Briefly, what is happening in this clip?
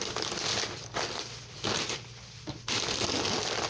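Sheets of newspaper crinkling and rustling in irregular bursts as they are folded around bunches of leafy greens.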